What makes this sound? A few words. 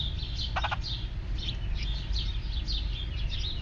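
woodpecker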